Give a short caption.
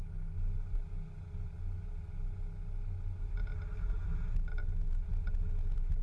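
Land Rover Discovery 2 driving slowly over a gravel track, heard from low beside the rear wheel: a steady low rumble of tyres and running gear.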